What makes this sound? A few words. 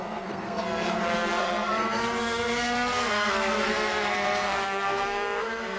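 racing motorcycle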